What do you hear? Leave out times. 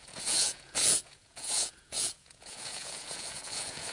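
Nylon inflatable sleeping pad being rolled up tightly by hand to press the air out: steady fabric rustling and crinkling.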